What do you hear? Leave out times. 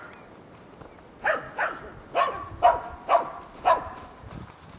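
A dog barking.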